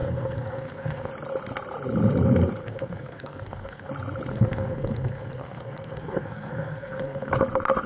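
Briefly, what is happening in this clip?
Underwater sound picked up by a diver's camera housing: a steady hiss with a few bursts of scuba exhaust bubbles.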